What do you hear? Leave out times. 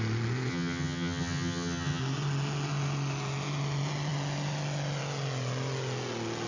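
A pulling truck or tractor engine running flat out under load, a loud steady drone with a high whine that slides down in pitch.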